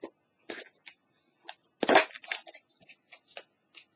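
Hands handling small plastic items: a run of short clicks and rustles, with one louder crackle lasting about half a second around two seconds in.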